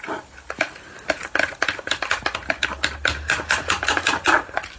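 A wooden stick stirring glue slime in a clear plastic tub, knocking against the tub's plastic walls and bottom in a quick, irregular run of clicks, several a second, that thins out near the end.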